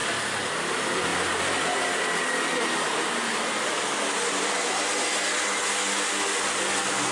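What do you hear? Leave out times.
A motor scooter's engine running close by as it rides past, loud and steady.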